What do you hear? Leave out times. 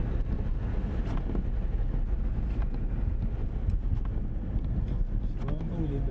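Steady low rumble of a car's engine and tyres on a slushy, snow-covered road, heard from inside the cabin.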